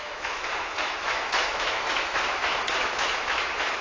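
Congregation applauding, a dense patter of many hands clapping that swells shortly after the start.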